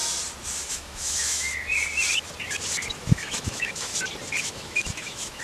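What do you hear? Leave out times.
Stihl MS661 two-stroke chainsaw cutting through a beech slab.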